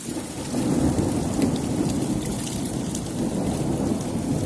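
Thunderstorm: a low, rolling rumble of thunder swells up within the first second and carries on over a steady patter of rain or hail.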